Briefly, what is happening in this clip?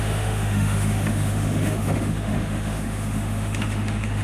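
JCB 8016 mini excavator's small diesel engine running steadily while the machine tracks and slews.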